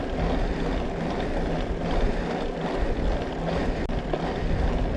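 Mountain bike riding over a dry dirt trail, heard through an action camera's microphone: steady wind buffeting with tyre and frame rattle noise, broken by a sharp click and brief drop about four seconds in.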